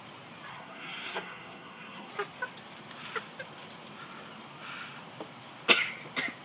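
Broody hen giving a few short clucks as she shifts and settles in a straw-lined nest box. Straw rustles under her, and there is a short sharp noise about five and a half seconds in.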